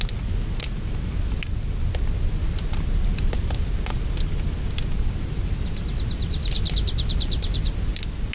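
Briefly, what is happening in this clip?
Mountain wind with a low, steady rumble and scattered raindrops ticking sharply.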